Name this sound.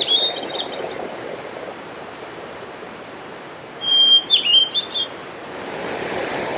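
songbird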